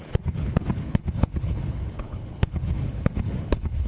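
Aerial fireworks shells bursting: about seven sharp bangs at uneven intervals over a continuous low rumble.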